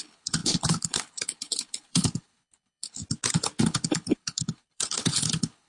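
Typing on a computer keyboard: quick runs of faint keystrokes, with a short pause between two runs near the middle.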